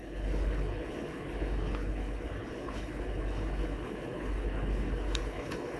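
Steady low rumble of background noise that swells and eases every couple of seconds, with a few faint clicks.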